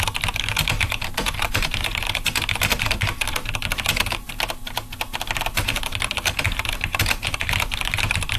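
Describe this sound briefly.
Continuous fast typing on a Cherry G80 mechanical keyboard with tactile Cherry MX Clear switches.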